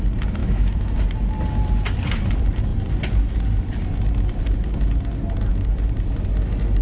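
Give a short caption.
Cabin noise of an Airbus A320neo landing: a steady engine and airflow rumble.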